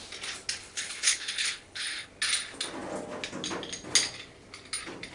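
Irregular small metallic clicks and scrapes of a stainless steel wall-mount faucet being handled and fitted onto its wall elbow fittings.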